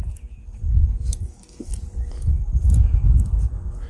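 Irregular low rumble on the microphone, with a few faint clinks from the chainsaw chain as it is worked around the bar by a gloved hand.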